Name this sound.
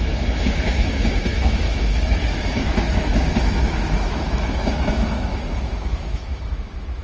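train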